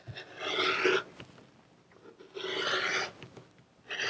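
Rotary cutter blade rolling through folded layers of cotton fabric along a quilting ruler, two faint rasping strokes of under a second each, with a third starting at the end.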